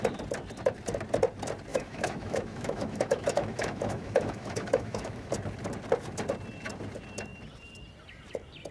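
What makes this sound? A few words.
tapping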